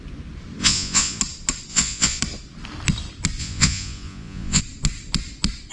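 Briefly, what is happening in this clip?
A hammer striking a metal tent stake, driving it into gravel ground.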